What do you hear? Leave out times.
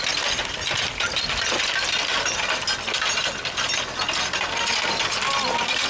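Continuous dense clinking and rattling of metal from horse-drawn farm equipment at work, a fast clatter of many small knocks.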